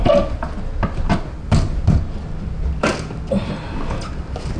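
Irregular sharp clicks and knocks of hand-tool work on a blue plastic electrical box around a wall outlet, as the box is worked loose from the wall. The loudest knock comes just under half a second in.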